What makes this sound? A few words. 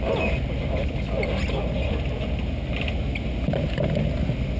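outdoor ambience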